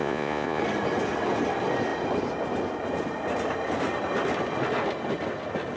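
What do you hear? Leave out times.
VIA Rail passenger train led by a GE P42DC diesel locomotive approaching and passing close by. Thin steady high tones carry while it is still distant.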